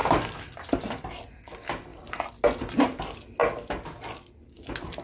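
A wooden mathu (churning stick) stirring and mashing thick, wet cooked jackfruit in a pot, with irregular scraping strokes and several sharp knocks of wood against the pot's side, the loudest a little under two and a half and three and a half seconds in.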